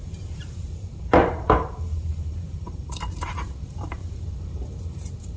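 Glass bowl set down on a kitchen countertop: two sharp knocks close together about a second in, the loudest sounds here, followed by a few fainter light clicks of handling.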